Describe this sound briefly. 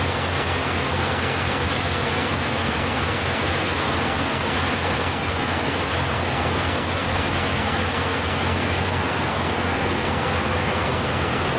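Steady rushing noise on the open deck of a moving ferry: churning wake and wind, over a low steady drone from the ship's engines.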